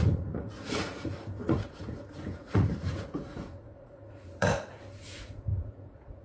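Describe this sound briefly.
Wire balloon whisk stirring thick cake batter in a glass bowl, its wires scraping and clinking against the glass in irregular strokes.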